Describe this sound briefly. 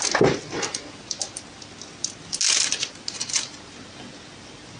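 Small handling noises of objects on a desk: a scatter of light clicks and knocks.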